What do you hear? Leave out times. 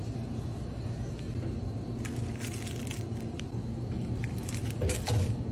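Steady low hum from a refrigerated display shelf.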